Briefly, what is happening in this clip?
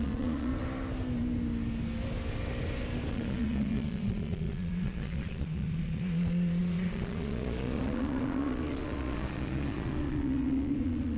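BMW S1000R's inline-four engine running at speed.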